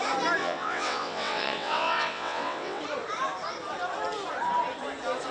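Indistinct chatter of several voices talking over one another, with no one voice standing out.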